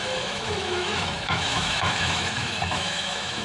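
Steel ladle stirring raw mango pieces into a simmering curry in a clay pot, over a steady sizzling hiss. The ladle knocks sharply twice a little under one and a half seconds in.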